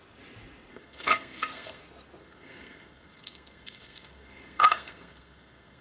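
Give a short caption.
A metal spoon scooping and pouring damp potting soil into a clay pot: soft rustle of falling soil with a few sharp metal clinks.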